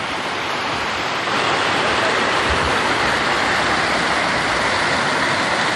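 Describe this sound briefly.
Shallow river water rushing over rocks in a cascade.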